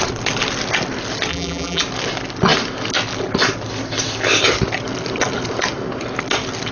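Close-miked biting and chewing of crispy rice-batter fried chicken: a run of short, irregular crunches.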